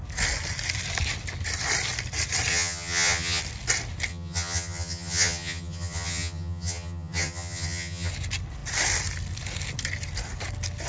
Soundscapes > Nature
Slow walk in leaves with wind
I recorded this on my iPhone 17 Pro Max or me walking slowly through the leaves in my yard.
crunch, footsteps, leaves, wind